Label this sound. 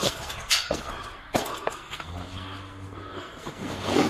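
footsteps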